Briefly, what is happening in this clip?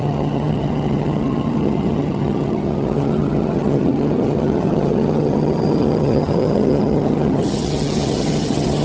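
Tokyo Metro Namboku Line electric train pulling out of an underground station: a steady running rumble.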